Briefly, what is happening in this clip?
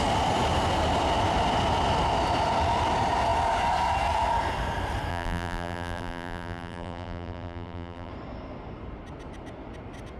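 Tōhoku Shinkansen E3 series 2000 coupled to an E2 series 1000 accelerating away from the platform. The electric traction motors give a whine that rises slowly in pitch, over a rushing noise of wheels and air as the cars pass.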